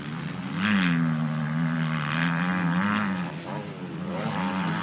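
Motocross motorcycle engines revving hard on the track, pitch climbing, holding and dropping with throttle and gear changes, loudest about a second in, with more bikes overlapping.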